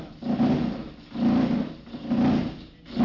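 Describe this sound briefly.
Plastics granulator running while grinding plastic film.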